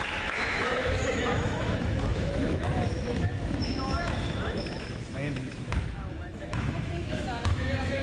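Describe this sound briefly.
A basketball being dribbled on a hardwood gym floor, with sneakers squeaking in many short high chirps as players run and cut, over a steady hubbub of voices in the gym.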